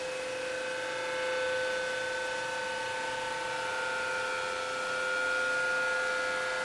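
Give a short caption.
Loud, continuous drone of overlapping held tones.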